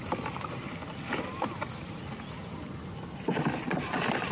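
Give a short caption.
Scattered light knocks and rattles of a plastic toy dump truck as a baby monkey clambers over it.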